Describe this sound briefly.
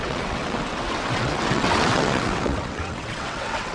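Sea waves washing and breaking against shore rocks, with wind on the microphone.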